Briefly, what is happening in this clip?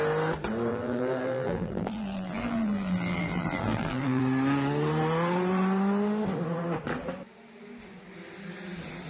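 Rally cars at full throttle passing one after another, the engine note climbing and dropping back with each gear change.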